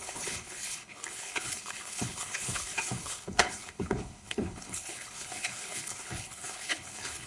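A wire balloon whisk stirring thick pancake batter in a mixing bowl: faint, irregular strokes a few times a second as the wires scrape and tap through the batter against the bowl.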